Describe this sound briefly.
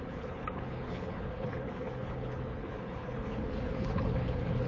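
Steady low drone of a motorboat engine over open water, with wind and choppy water noise.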